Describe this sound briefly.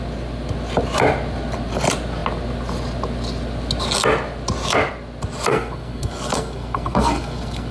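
Kitchen knife chopping carrots on a wooden cutting board.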